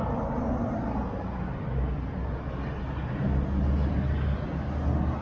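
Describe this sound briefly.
Motor vehicles driving past on a street.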